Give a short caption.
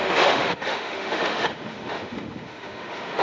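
Diesel-hauled passenger train passing close by.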